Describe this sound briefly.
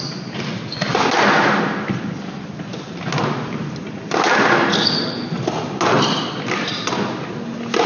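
Squash rally on a glass court.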